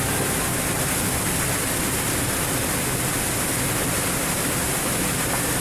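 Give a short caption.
Small waterfall cascading over rocks into a pool: a steady, even rush of splashing water.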